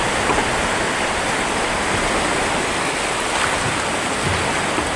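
Surf breaking and washing around a small boat in shallow water, a steady rushing noise, with a short knock on the boat about half a second in.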